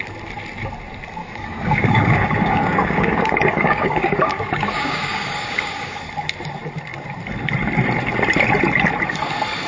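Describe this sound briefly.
A scuba diver's exhalations through the regulator, heard underwater.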